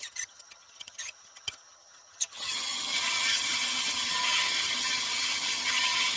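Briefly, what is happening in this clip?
Scattered light clicks and taps.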